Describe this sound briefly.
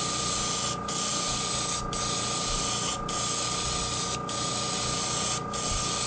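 Gravity-feed airbrush spraying paint with a steady hiss of air.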